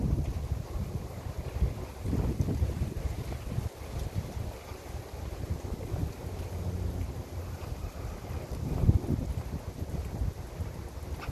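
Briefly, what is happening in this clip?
Wind buffeting the microphone outdoors: a low, uneven rumble with occasional swells.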